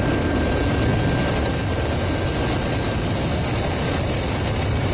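Helicopter in flight heard from on board: a steady rumble of engine and rotor noise with faint high whines over it.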